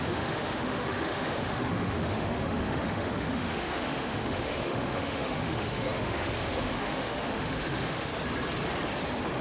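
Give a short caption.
CSX freight locomotive's horn sounding as it passes.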